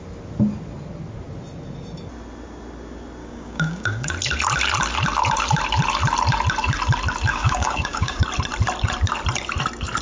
wine pouring 77mel 190213
Pouring liquid from wine bottle into glass.
liquid, wine, pouring, glass